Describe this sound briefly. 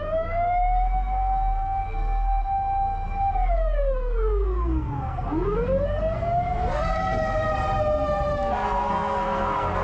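Fire engine's wail siren, heard from inside the cab. It rises quickly, holds.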